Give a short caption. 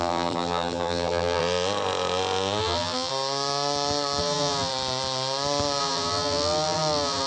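Stihl 070 two-stroke chainsaw at high revs cutting into a mango tree's trunk. Its engine note sags under load and picks back up several times.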